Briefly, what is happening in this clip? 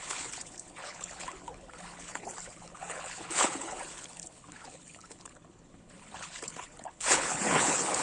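Water splashing and sloshing as a person wades through shallow muddy water and gropes underwater with the hands.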